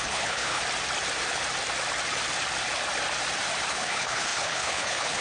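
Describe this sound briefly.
Water of a large whirlpool rushing and swirling down its vortex, a steady, even wash of noise.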